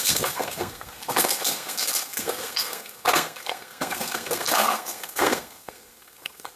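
Footsteps crunching and scuffing over rubble and broken plaster, irregular steps that die away about five and a half seconds in.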